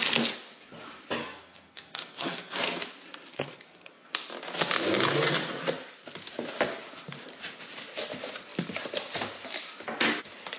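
A large cardboard box being opened by hand: packing tape pulled and peeled off, and the flaps folded back. Irregular rustling, scraping and knocks of cardboard, loudest around the middle.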